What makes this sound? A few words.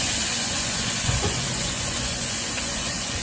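frying onion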